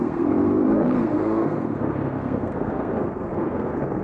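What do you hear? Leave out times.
Dirt bike engine running under way, the revs rising and falling with the throttle.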